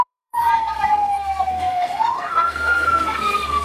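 Fire truck siren wailing: the pitch falls slowly, rises quickly about two seconds in, then starts to fall again, over a low engine rumble. The sound cuts out completely for a moment just after the start.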